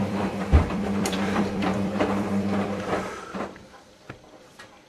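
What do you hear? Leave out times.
Hoover Dynamic Next washing machine in its wash cycle.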